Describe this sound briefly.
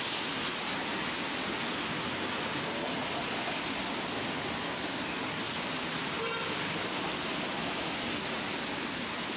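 Street traffic on wet pavement.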